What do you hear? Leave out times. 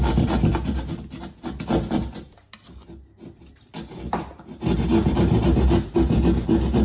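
Plasterboard (gyprock) saw cutting through a plasterboard wall with quick back-and-forth strokes.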